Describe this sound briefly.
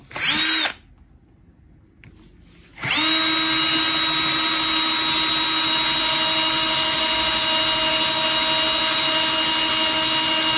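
Bosch cordless drill with a small 2–2.5 mm bit, pre-drilling pilot holes for self-tapping screws.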